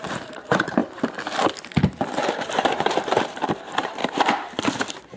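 Plastic shrink wrap being torn and crumpled off a trading-card box: a dense run of crinkling crackles, with a low thump about one and a half seconds in.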